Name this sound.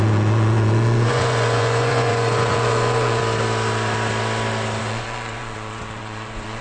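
snowmobile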